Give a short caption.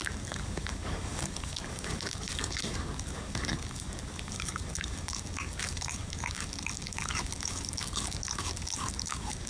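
Small dog gnawing and crunching on a chew bone.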